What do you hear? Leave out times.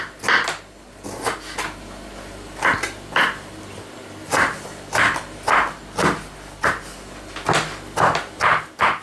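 Kitchen knife chopping sauerkraut leaves on a wooden cutting board.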